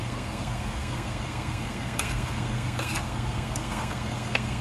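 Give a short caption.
A utensil clinking and scraping now and then against a metal roasting pan while vegetables and ravioli in sauce are stirred, over a steady low hum.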